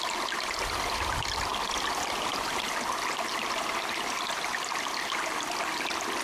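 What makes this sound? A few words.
ambient noise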